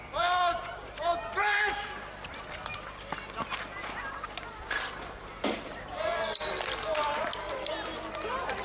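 Field hockey players shouting during a penalty corner on an artificial-turf pitch, with a sharp crack of a stick striking the ball about five and a half seconds in, followed a moment later by a louder knock and more shouting.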